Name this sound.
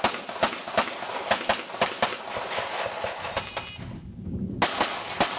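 gunshot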